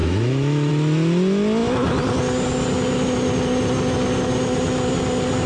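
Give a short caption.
Racing engine revving.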